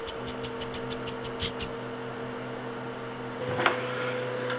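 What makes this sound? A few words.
3D printer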